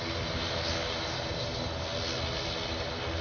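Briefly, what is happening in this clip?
Twin turboprop engines of an ATR 72-212A airliner running at taxi power: a steady drone made of several held propeller and engine tones.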